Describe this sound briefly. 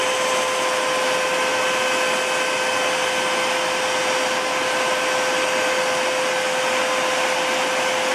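Electric notch-cutting machine for timber beams running, its motor-driven cutter drum milling a cup notch into a profiled wooden beam.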